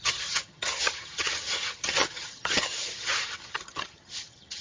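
Hand and trowel scraping and scooping gritty wet mortar in a plastic bucket: a run of short, irregular scrapes.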